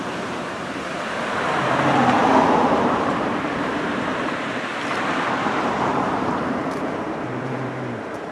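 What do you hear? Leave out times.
Road traffic.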